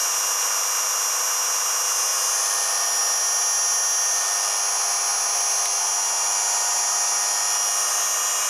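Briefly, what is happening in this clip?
Electric motor spinning the RAG v1.4 generator's rotor, a steady high-pitched whine of several tones. Its speed rises slightly while both regen coils are loaded.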